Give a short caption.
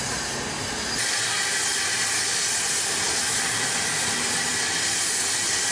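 Zillertalbahn narrow-gauge steam locomotive letting off steam.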